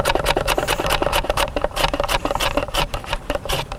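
A hand-held mandoline slicer shaving radish and turnip very thin: faint, quick, rhythmic strokes across the blade, about eight a second at first, thinning out to scattered strokes in the second half.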